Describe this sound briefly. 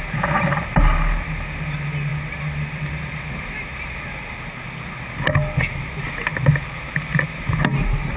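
Motor traffic passing through a road tunnel, an echoing rumble that comes in waves.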